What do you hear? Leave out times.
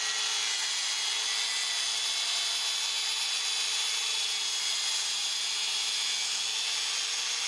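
Electric angle grinder with a thin cutoff disc running steadily, cutting into a steel blade blank made from a motorcycle disc brake rotor. The motor's whine sags and recovers in pitch as the disc bites, and the harsh cutting hiss swells and eases over several passes.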